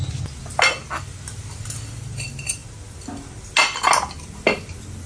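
Dishes and cutlery being handled: about six sharp clinks and knocks spread through, the loudest near the end, over a low steady hum that fades about halfway.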